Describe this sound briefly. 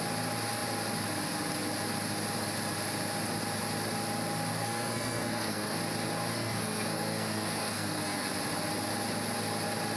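Paddy straw grinder running steadily while dry straw is fed into it and blown out of the chute as chopped dust: a continuous machine hum and whir under a strong rushing hiss, with slight shifts as the load changes.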